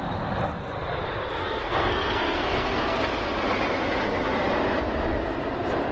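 Jet engine noise from a formation of nine BAE Hawk T1 jets flying past, a steady rushing sound that grows louder about one and a half seconds in and slowly falls in pitch.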